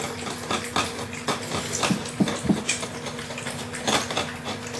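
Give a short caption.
Cat licking and eating leftover watered-down wet cat food from a bowl: a string of quick, irregular wet lapping clicks, over a steady low hum.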